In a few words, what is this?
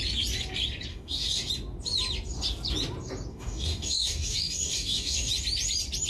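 bird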